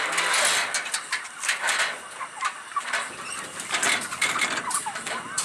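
Wire chicken crates rattling and clattering as broiler chickens are handled, with a loud rustling burst at the start. A few faint chicken squawks come through.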